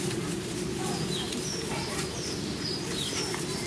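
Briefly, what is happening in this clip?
Small birds chirping now and then over a steady low hum of outdoor background noise.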